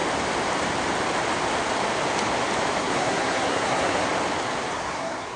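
Steady rushing noise with no clear source, fading out near the end.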